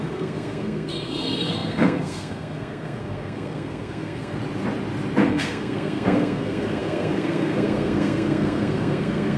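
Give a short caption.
Steady low hum of vehicle engines.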